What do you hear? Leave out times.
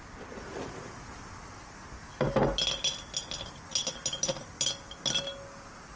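Small stones clattering into the bottom of a glazed ceramic flowerpot.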